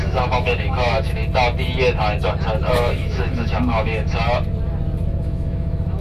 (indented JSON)
{
  "title": "Taitung Station, Taitung City - Interior of the train",
  "date": "2014-01-18 11:04:00",
  "description": "Train message broadcasting, Interior of the train, Binaural recordings, Zoom H4n+ Soundman OKM II",
  "latitude": "22.79",
  "longitude": "121.12",
  "timezone": "Asia/Taipei"
}